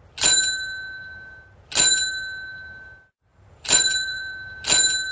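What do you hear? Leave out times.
Small metal bell on a toy bear-riding-a-tricycle, struck over and over as the toy runs.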